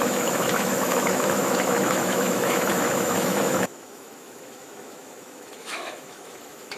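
Thick channa and potato curry bubbling and spluttering hard in a large aluminium pot over a gas burner as it is stirred, over a steady burner hum. About three and a half seconds in it cuts off abruptly to a much quieter pot, with a couple of light knocks of a spoon near the end.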